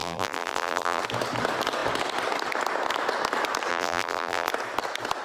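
Audience applauding, many hands clapping, beginning right after a talk ends and thinning out near the end.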